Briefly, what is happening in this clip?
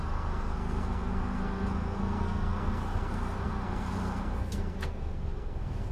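Detroit Diesel 6-71 two-stroke diesel of a 1948 GMC Silversides bus running under way, heard from inside the cab along with road noise.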